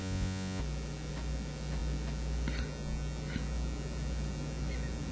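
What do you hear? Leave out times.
Steady low electrical mains hum picked up by the recording, with a few faint clicks.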